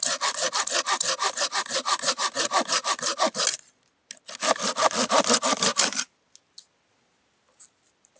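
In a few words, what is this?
hand saw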